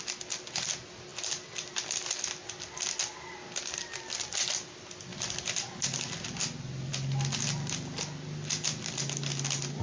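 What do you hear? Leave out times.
Xin Lexin stickerless 3x3 speedcube being turned rapidly during a solve: quick runs of plastic clicks and clacks as the layers snap round.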